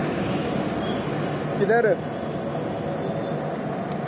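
Steady rushing noise of riding a bicycle along a city street, wind on a hand-held microphone mixed with road noise, broken by one short spoken call about two seconds in.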